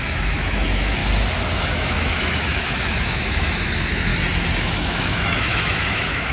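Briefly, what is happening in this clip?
Steady hiss of heavy rain mixed with city street traffic and a low rumble.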